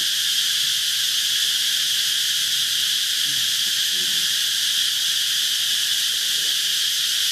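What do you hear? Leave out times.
Steady chorus of forest insects: an unbroken high-pitched hiss that holds at one level throughout.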